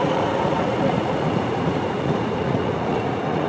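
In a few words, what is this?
train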